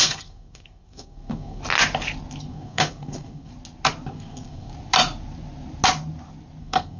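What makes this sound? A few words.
slime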